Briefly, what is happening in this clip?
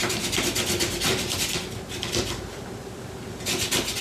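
Paintbrush scrubbing watercolor over crumpled, oil-pastel-coated paper: faint, quick scratchy strokes in two spells.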